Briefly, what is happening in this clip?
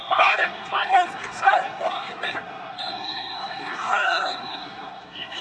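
Wrestling shoes squeaking against the mat in many short rising-and-falling chirps, over arena background noise, with a high thin steady tone that comes and goes.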